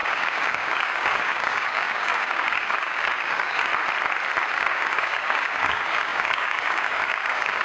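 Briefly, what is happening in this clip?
Audience applauding, a dense and steady clapping.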